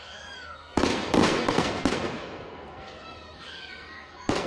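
Fireworks exploding: a quick cluster of sharp bangs about half a second in, each trailing off, then a second cluster near the end.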